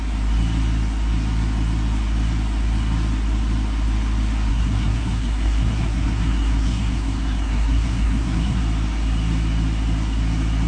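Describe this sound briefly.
Supercharged Pontiac G8 GT's 6.0-litre V8, fitted with a ProCharger D1X, running on a chassis dyno.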